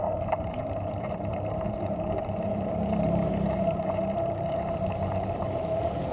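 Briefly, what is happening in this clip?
Wind buffeting and road rumble on the microphone of a cyclist's action camera while riding a paved street, under a steady mid-pitched hum.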